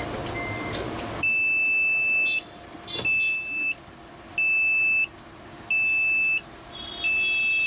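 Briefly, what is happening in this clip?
Bus cabin alarm beeping over the bus's running and road noise.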